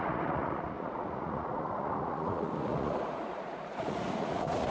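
Small sea waves lapping and washing over a pebble shore at the water's edge, growing louder near the end as a wave comes in.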